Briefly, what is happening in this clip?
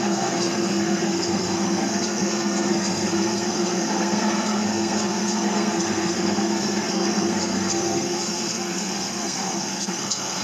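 MetalMaster MML 2870 MV benchtop metal lathe running and turning a metal workpiece, a steady machine whine and hum.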